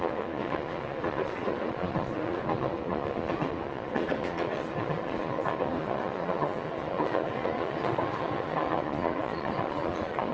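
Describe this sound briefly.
Running noise inside the trailer car of a Wakayama Electric Railway 2270 series electric train in motion: a steady rumble with the wheels clicking over rail joints again and again.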